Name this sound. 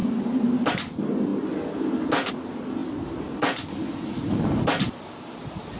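air rifle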